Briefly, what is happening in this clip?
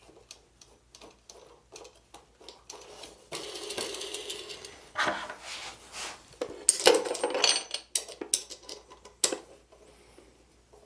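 Small metallic clicks, taps and rattles as aluminium leveling wheels and coil springs are fitted to a 3D printer's bed corners by hand.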